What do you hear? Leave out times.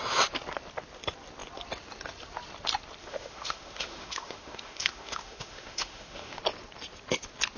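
Close-miked biting and chewing of a crisp-crusted mochi (glutinous rice) cake: irregular mouth clicks and crunches.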